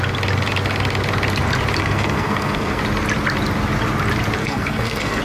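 Bus engine running with a steady low hum as it drives through floodwater, with water sloshing and splashing around the wheels, heard from inside the driver's cab.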